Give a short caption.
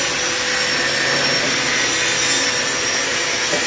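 Steady rasping noise of a tool at work, with a faint steady tone under it.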